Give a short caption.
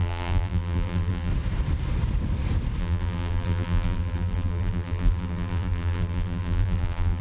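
Riding motorcycle: wind buffeting the microphone in a steady low rumble, with the bike's engine running underneath.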